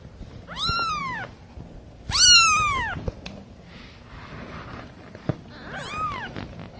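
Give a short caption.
Week-old Ragdoll kittens mewing. One long, wavering cry comes first.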